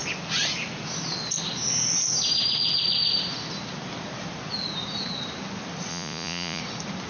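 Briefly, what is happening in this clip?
Birds calling.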